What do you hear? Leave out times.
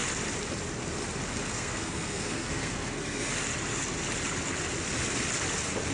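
A tour boat under way through a harbour: a steady rush of wind on the microphone over water noise and the low hum of the boat.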